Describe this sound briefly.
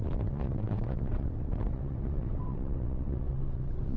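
Porsche 718 Cayman's 2.0-litre turbocharged flat-four driven hard on track, heard from inside the cabin over heavy road and wind rumble.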